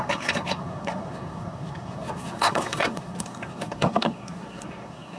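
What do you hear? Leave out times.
Metal clinking and clatter from hands working on an exhaust oxygen sensor in a flat-six's exhaust manifold. Sharp, irregular clinks come in clusters, some with a brief metallic ring, over a faint steady hum.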